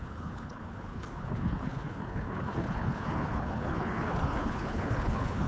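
A car passing on the street, its road noise building gradually to loudest about four and a half seconds in, over a steady low rumble.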